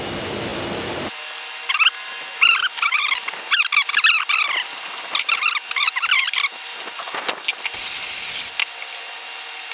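Birds chirping in repeated short bursts of high calls, with a brief hiss about seven and a half seconds in.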